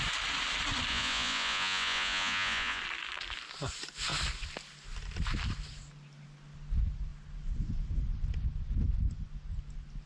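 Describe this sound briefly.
Steady rushing noise of a bicycle coasting down a snowy forest track, with wind and tyres on snow.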